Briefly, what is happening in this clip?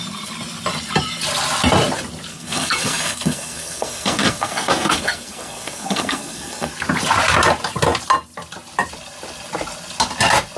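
Dishes and cutlery clattering: many irregular clinks and knocks over a steady hiss.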